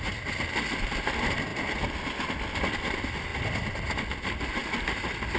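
Steady wind noise on the microphone, with water rushing and splashing along the hull of a heeled-over 470 sailing dinghy moving fast through choppy water.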